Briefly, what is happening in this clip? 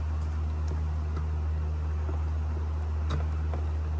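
Steady low machine hum, with a few faint clicks and rustles of plastic as the door panel's switch wiring plugs are worked into place by feel.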